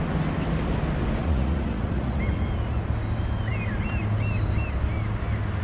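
Boat engine running steadily as a low hum. From about two seconds in, a gull gives a quick series of short cries for about three seconds.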